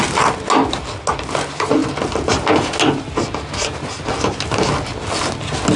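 Sheet-metal downspout and its bottom elbow being handled and fitted at the wall: a string of sharp clicks and knocks, the loudest about one second and two and a half seconds in.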